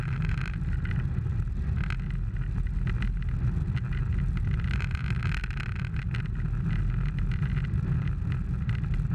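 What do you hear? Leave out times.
Steady wind noise and road rumble on a camera mounted on a moving road bicycle, riding in a bunch of road cyclists; a loud, even rush with no breaks.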